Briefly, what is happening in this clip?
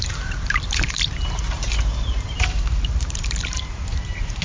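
Tomatoes being washed and set into a stainless steel colander: water dripping and light sloshing, with sharp knocks of fruit against metal.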